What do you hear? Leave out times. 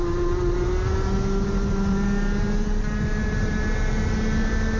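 Rotax Max Senior single-cylinder 125 cc two-stroke kart engine at full racing effort. Its pitch climbs on the straights and drops away under braking several times.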